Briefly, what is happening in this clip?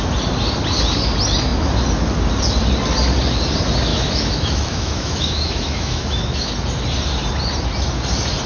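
Small waterfall splashing over rocks, a steady rush of water.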